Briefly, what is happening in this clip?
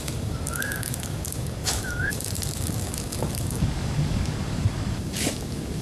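Dry brush and branches crackling and snapping as a brush fire burns down.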